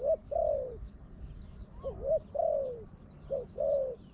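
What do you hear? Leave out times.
Spotted doves cooing.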